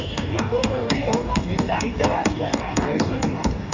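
Small metal pestle pounding on a stone slab in quick, even strikes, about four a second.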